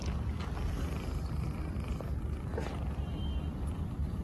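A cat purring steadily, close to the microphone, while kittens nurse, with a faint click about three seconds in.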